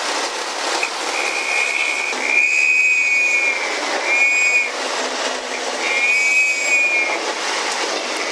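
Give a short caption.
Whistle-modified exhaust of an angkot minibus.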